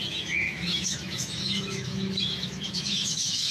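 A flock of small aviary finches chirping, many short high calls overlapping in a busy chatter, over a steady low hum.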